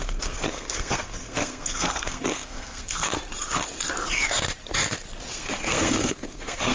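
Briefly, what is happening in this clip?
Close-miked biting and chewing of porous refrozen shaved ice, a dense run of crisp crunches and crackles throughout.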